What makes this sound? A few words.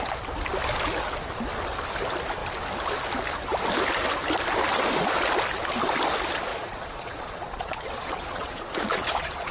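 rushing noise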